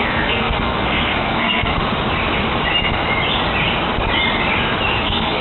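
Woodland birds chirping in short phrases over a steady background hiss, with a faint double click repeating about once a second.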